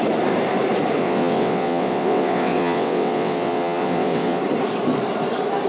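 Seoul Metro 4000-series subway train running at speed, heard from inside the leading car: a steady rumble of wheels on rail with a faint steady tone, and one sharp knock just after the start.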